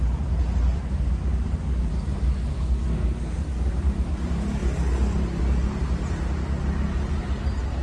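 Steady outdoor background noise with a strong low rumble, with no distinct events standing out.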